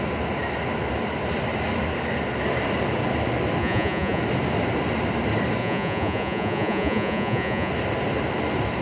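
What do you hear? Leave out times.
JR 221 series electric train running through a tunnel, heard from inside the car: a loud, steady rumble and rush of wheels on rail, echoing off the tunnel walls, with a faint steady high tone under it.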